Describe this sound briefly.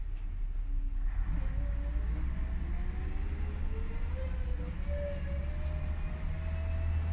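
Ikarus 280 articulated bus heard from inside the passenger cabin while driving: a deep, steady rumble with a howling drivetrain whine from the ZF gearbox and axle.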